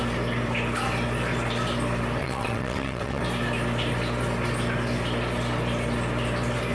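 A steady low electrical hum with faint, scattered small ticks over a light hiss.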